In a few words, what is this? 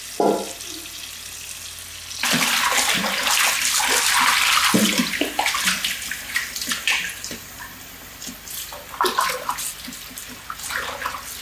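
water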